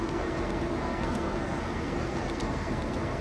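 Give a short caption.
HO scale model freight train running, a steady rumbling hum with a few low engine-like tones held throughout.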